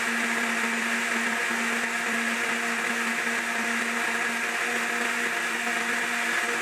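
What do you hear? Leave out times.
A few scattered clicks and knocks.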